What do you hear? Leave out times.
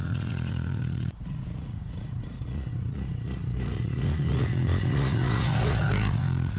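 Small gasoline dirt bike engine running under way as it is ridden, its pitch rising and falling with the throttle and gear changes.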